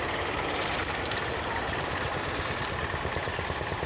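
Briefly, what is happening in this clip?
Diesel locomotive hauling a passenger train, approaching along the track with a steady low rumble of engine and wheels on the rails.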